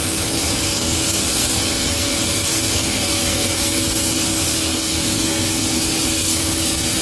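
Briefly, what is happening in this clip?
Shoe repair finishing machine running: a steady motor hum over an even hiss, as a stacked leather heel block is ground to an angle against its sanding wheel to set the shoe's pitch.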